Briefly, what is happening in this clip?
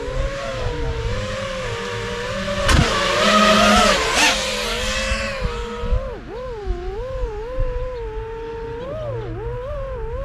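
5-inch FPV quadcopter's motors and propellers whining, the pitch rising and falling as the throttle changes.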